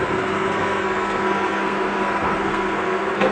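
Button mushrooms frying in a nonstick pan with a steady hiss, over a steady electrical hum from a running kitchen appliance. A light tick or tap sounds about three seconds in.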